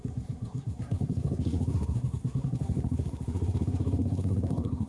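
Royal Enfield Classic 350's single-cylinder four-stroke engine running at low revs with an even, pulsing exhaust beat as the bike is ridden slowly through mud. It gets louder about a second in as the throttle opens.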